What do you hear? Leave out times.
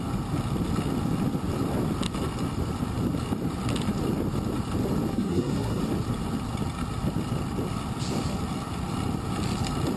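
Steady low rumble of wind and road vibration picked up by a handlebar-mounted GoPro Hero 2 as the bicycle rolls over wet pavement.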